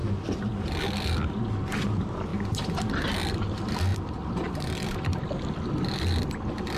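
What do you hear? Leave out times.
Outboard motors running steadily, with irregular knocks and rubbing from handling a heavy rod and big-game lever-drag reel during the fight with the fish.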